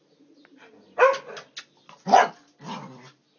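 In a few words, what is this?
dog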